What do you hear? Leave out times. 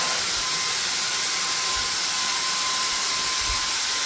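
Handheld electric paint sprayer running steadily as paint is sprayed onto the walls and ceiling: an even hiss with a steady whine.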